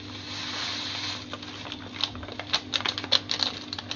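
Foil sachet rustling as jelly premix powder is tipped into a steel bowl of hot water, followed from about halfway by a spoon stirring and clinking against the steel bowl in quick, irregular clicks.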